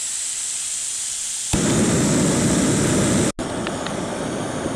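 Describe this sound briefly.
Etek City canister camp stove being fitted and lit: a few light clicks of metal being handled.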